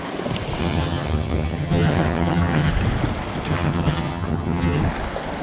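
Wind buffeting the microphone over lapping sea water, with strong low gusts about two seconds in and again near five seconds.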